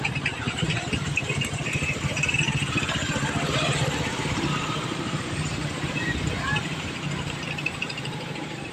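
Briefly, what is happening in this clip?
Motorcycle engine running steadily while riding down a street.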